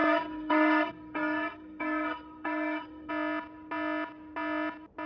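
iPhone alarm ringing: a pitched beep with bright overtones, repeated about three times every two seconds, the first two beeps louder than the rest. Near the end a broader, noisier sound comes in over it.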